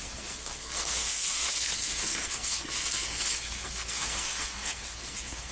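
Light nylon fabric rustling faintly as it is handled and lifted, with a few soft ticks.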